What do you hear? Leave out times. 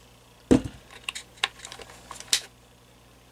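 Cutters snipping through an electrical power cord, with the cord and tools being handled: a string of short sharp clicks.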